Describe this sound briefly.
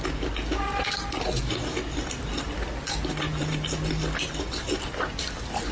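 Close-miked eating: crunching and chewing of skewered green vegetables, with many wet mouth clicks and smacks throughout.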